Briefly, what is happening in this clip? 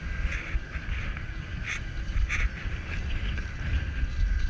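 Skis sliding and hissing over packed snow with wind rumbling on a GoPro's microphone.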